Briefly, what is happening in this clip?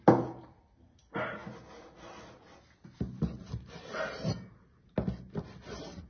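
Food-preparation handling sounds: a string of separate knocks, clatters and splashes of water.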